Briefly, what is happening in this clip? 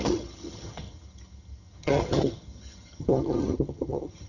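Handling noises close to the microphone: a run of irregular knocks, scrapes and rustles.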